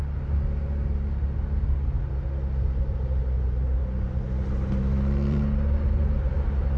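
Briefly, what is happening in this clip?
BMW R 1250 GS Adventure's 1254 cc boxer-twin engine and exhaust running while the bike is ridden at highway speed.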